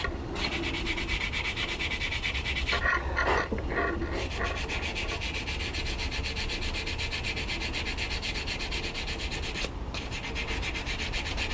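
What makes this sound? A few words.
rubbing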